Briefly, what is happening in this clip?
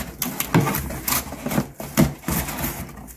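Cardboard packaging being handled and pulled out of a box: scraping and rubbing of cardboard on cardboard, with rustling and irregular small knocks throughout.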